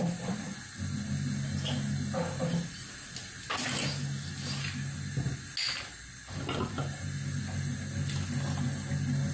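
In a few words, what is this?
saucepan lid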